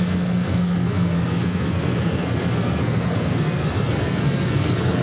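Interior noise of a moving electric suburban train: the steady rumble of the running gear, with a low hum and a thin, steady high-pitched whine.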